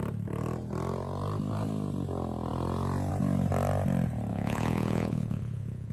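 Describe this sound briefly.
A small 125 cc quad's engine running and being revved up and down repeatedly, with the engine note rising and falling.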